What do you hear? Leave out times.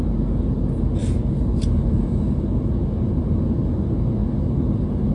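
Car engine idling in stopped traffic, a steady low rumble and hum heard from inside the cabin.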